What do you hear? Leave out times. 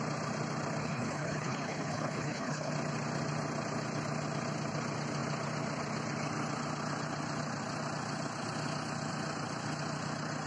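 JCB 3DX backhoe loader's diesel engine idling steadily, with an even low hum and no revving.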